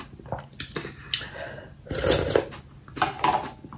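A person eating noodle soup close to the microphone: chewing and mouth noises in a few short bursts, with a brief sharp click about a second in.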